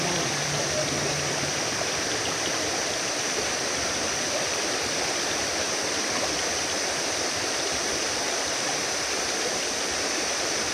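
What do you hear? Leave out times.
Steady rush of a waterfall and its stream, an even, unbroken water noise.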